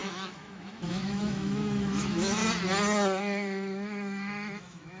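Two-stroke 65cc motocross bike engines racing, revving up and down as the riders work the throttle through the sand. The sound gets louder about half a second in and eases off near the end.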